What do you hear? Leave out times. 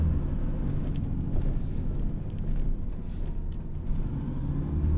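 Dennis Trident double-decker bus's diesel engine working hard under load, heard from on board as a loud, low, steady drone with a regular throb.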